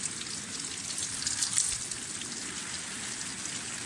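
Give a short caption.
Rain pattering on a tent's flysheet: a dense hiss of fine ticks that swells in heavier spells.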